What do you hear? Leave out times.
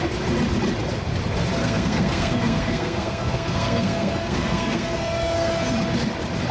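Bangladesh Railway intercity express passenger coaches passing close by at speed, their wheels running loud and steady on the rails.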